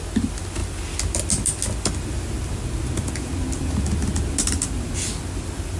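Light typing clicks in two short flurries, one about a second in and a shorter one near five seconds, over a faint steady low hum.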